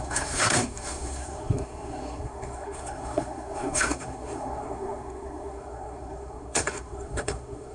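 Handling noise from taking apart a Mercedes PSE central-locking pump: its plastic housing parts, circuit board and small electric pump motor clicking and knocking against each other and on a metal tray. A few scattered sharp clicks, the loudest about half a second in, others around three and a half and six and a half seconds in.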